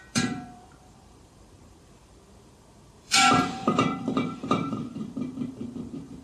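A mannequin head swinging on a metal chain knocks against the mannequin heads on the floor: a light knock and a sharper one at the start, then a loud clattering strike a little past three seconds in, followed by a run of fading knocks and rattles as the struck heads rock and the chain clinks.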